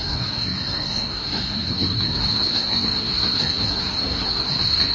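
Insects calling in a steady, high-pitched trill.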